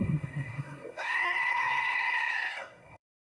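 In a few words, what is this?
goat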